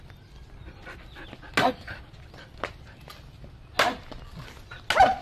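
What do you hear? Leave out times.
Young German Shepherd barking protectively. It gives a few single barks.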